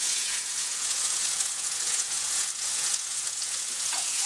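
Lamb burger patties searing in oil in a very hot frying pan: a steady sizzle with small crackles.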